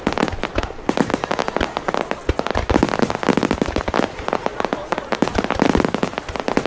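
Aerial fireworks display: many shells bursting in quick succession, a dense, irregular run of sharp bangs and crackles.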